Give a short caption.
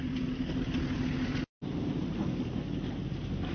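A motor vehicle's engine running steadily, in two clips broken by an abrupt cut.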